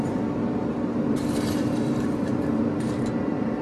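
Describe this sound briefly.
Iron bars and tongs clinking and scraping against each other on a coal forge hearth in irregular short spells, over a steady hum from the forge's air blower.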